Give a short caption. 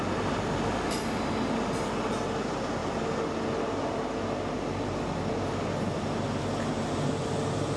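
GWR Class 43 HST power cars with MTU diesel engines.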